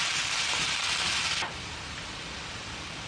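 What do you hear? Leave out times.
Blanched bracken fern and julienned vegetables sizzling steadily as they are stir-fried with chopsticks in sesame oil in a nonstick pan.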